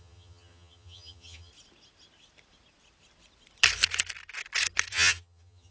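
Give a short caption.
American goldfinches at a mesh sock feeder, with scattered faint chirps and calls.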